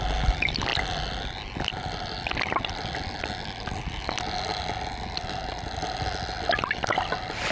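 Gentle water sounds: small splashes and gurgles, heard as scattered sharp clicks at irregular intervals over a faint hiss, with a louder cluster of them about seven seconds in.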